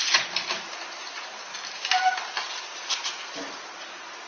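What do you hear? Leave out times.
Kitchen clatter.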